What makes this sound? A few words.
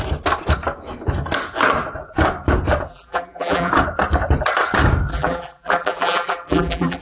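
cordless screwdriver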